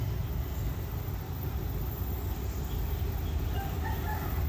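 A rooster crowing once, faintly, about three and a half seconds in, over a steady low rumble.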